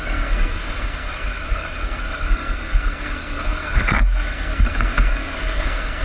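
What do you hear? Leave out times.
Yamaha YBR125's 125 cc single-cylinder four-stroke engine running under a rider on a rocky dirt climb, with wind and ground noise.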